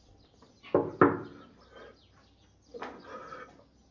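Two quick knocks on a wooden door about a second in. Fainter short pitched sounds come before them and again later.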